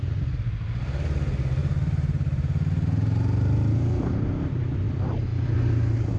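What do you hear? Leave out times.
Honda CB500F's parallel-twin engine running as the bike is ridden at low speed.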